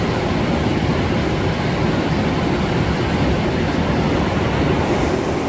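River water rushing steadily over rocks and small rapids.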